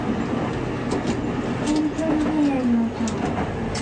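A woman sings held notes into a microphone, one of them falling in pitch about two to three seconds in, to her own acoustic guitar. Under it runs the steady noise of a moving streetcar, with sharp clicks throughout.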